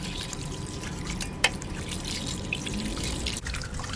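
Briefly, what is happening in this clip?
A thin stream of water pouring into a metal pot while hands rub and rinse raw chicken pieces in it, the water trickling and splashing.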